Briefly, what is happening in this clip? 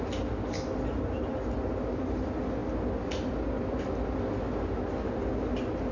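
Steady low drone of a ship's engines and machinery, with a few faint clinks of serving utensils.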